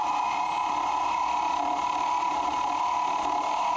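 Spindle of a G0704 milling machine, fitted with a face mill, running steadily at speed with a steady whine.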